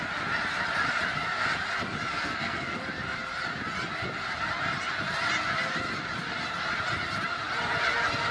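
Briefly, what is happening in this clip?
A large flock of snow geese calling all at once: a dense, unbroken din of overlapping honks that stays steady throughout.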